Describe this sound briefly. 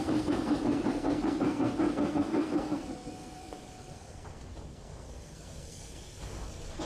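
GWR steam train heard from on board.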